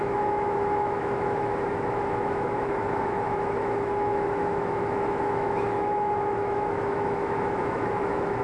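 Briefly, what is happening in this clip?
A machine running steadily, with a constant hum and a steady whine over it that never changes.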